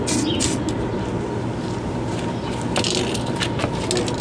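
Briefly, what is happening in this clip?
Aerosol spray can hissing in repeated short bursts as a ukulele body and neck are spray-coated.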